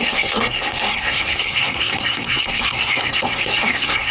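Fork beating egg, oil and sweetener in a microwave entree tray: faint, quick, irregular clicks and scrapes of the tines against the tray.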